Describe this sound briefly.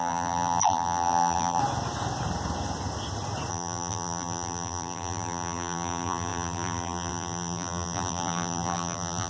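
Young dog barking at its own reflection in a mirror: six short, sharp barks, each dropping in pitch.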